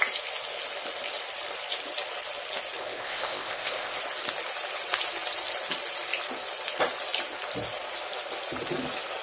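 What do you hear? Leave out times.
Vadai (banana-flower and chana dal fritters) deep-frying in hot oil in a kadai: a steady sizzle dense with small, rapid crackles.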